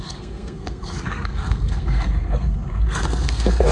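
Rustling of tomato foliage and scattered light crunches of dry straw mulch as the plants are handled and stepped among. The rustling grows busier and louder over the last couple of seconds, over a low steady rumble.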